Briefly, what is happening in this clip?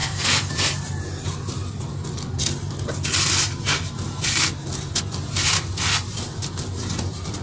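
Hands crumbling and crushing dry sand-cement chunks: irregular gritty crunches, with grains rubbing and trickling onto a bed of loose powder.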